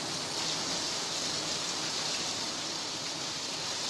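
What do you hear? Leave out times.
Heavy rain pouring down and splashing on wet paved ground, a loud, steady hiss.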